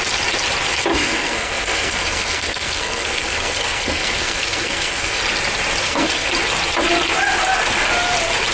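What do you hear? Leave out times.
Ground spice paste sizzling steadily as it fries in oil in a small pan. A few sharp taps of the spatula against the pan stand out.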